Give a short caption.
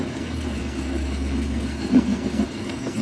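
Small metal lathe running under a turning cut, a steady motor and spindle hum.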